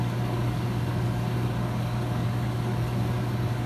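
Sump pump motor running with a steady low hum, pumping water down out of the flooded pit, kept on by its float being held up by hand.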